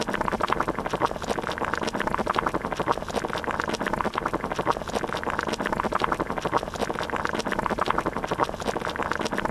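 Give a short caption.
Water boiling, a steady, unchanging bubbling.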